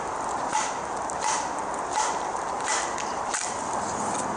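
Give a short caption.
A wooden baton striking the spine of a machete set across a log, batoning it down to split firewood.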